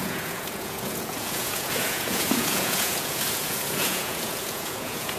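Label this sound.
body fall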